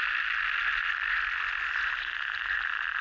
Anykščiai, Lithuania, river Sventoji through hydrophone
River Sventoji - underwater listening with hydrophone.